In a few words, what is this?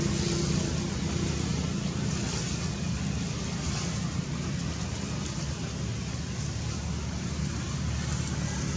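ambient noise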